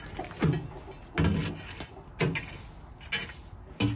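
A steel shovel scraping and scooping through embers and ash on the ground, about five strokes roughly a second apart.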